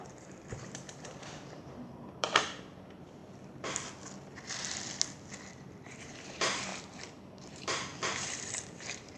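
Crunchy slime being squeezed and kneaded in the hands, giving short, irregular crackling crunches every second or two.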